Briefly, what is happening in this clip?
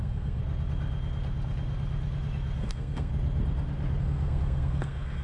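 Older pickup truck's engine running steadily as it drives a forest road.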